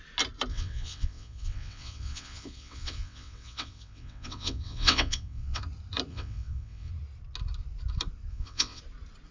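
Irregular metallic clicks and taps of a wrench working on the fittings of a water separator's dump valve and float linkage, over a low steady rumble.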